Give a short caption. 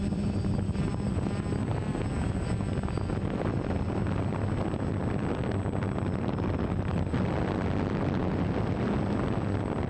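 Multirotor drone's propellers and motors whirring steadily.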